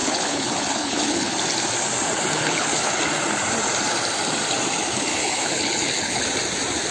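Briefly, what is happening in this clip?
Water spilling over a small concrete check dam and running over rock, a steady even rush. The flow is thin after a few days without rain.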